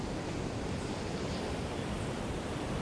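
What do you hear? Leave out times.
Ocean surf washing steadily on a beach, a continuous even rush with no single wave standing out.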